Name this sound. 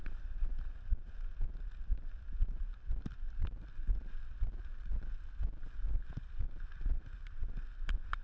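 wind noise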